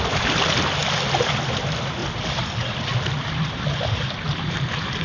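Small waves washing and splashing against rocks, a steady rushing of water.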